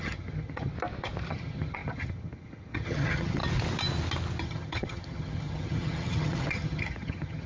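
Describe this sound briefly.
A knife blade chopping and scraping into the rotten wood of a tree trunk: a run of irregular sharp knocks mixed with scraping.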